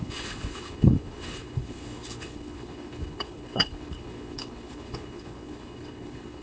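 Glass against glass: a drinking glass handled over a glass jar while water is trickled in, with a few dull bumps early on, the loudest about half a second in, then several light glass clinks, the sharpest about three and a half seconds in.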